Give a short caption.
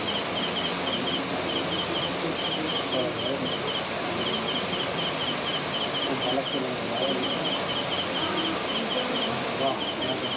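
Steady background murmur of people's voices.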